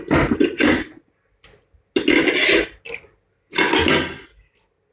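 Kitchen clatter from an aluminium pot and utensils as spices are put into it: several short knocks and clinks, with a longer scraping, rustling sound about two seconds in.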